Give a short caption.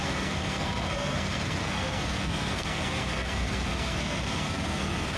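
Heavy boom crane truck's engine running steadily, a low, even drone with a constant hum.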